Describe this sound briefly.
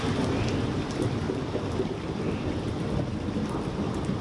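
Thunderstorm.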